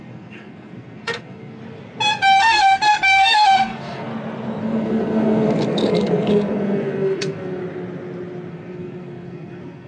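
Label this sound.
vehicle horn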